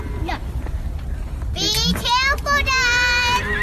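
Young girls' high-pitched voices calling out and squealing, with one long held note about three seconds in.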